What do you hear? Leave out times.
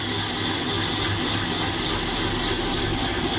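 Hand whisk beating eggs in a bowl while hot milk is poured in to temper them: a steady, fast, even working sound.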